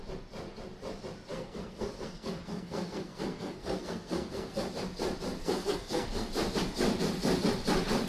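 Steam locomotive chuffing with a steady run of rapid exhaust beats as it hauls carriages toward the crossing. The beats grow louder toward the end as it draws near.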